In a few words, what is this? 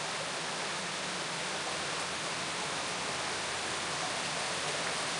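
waterfall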